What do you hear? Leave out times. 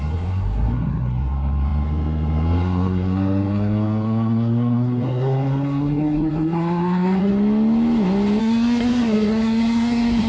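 Built diesel Cummins engine in a lifted Dodge Ram 2500 pulling hard.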